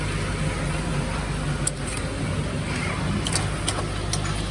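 Steady low mechanical hum of the workshop, with a few short sharp clicks as the orange high-voltage connectors and cables on the Tesla Model 3's battery pack are worked loose by hand.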